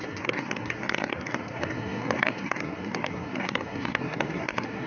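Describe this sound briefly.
Rain falling, with many sharp drops ticking irregularly on plastic rain covers and metal grating over a steady hiss.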